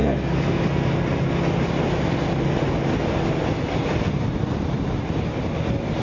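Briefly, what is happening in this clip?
Honda CBR600RR inline-four engine running at a steady cruise, mixed with wind and road noise rushing over the microphone.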